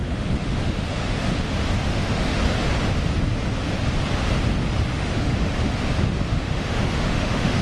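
Niagara Falls: a steady roar of falling water and churning spray at the base of the falls, with wind noise on the microphone.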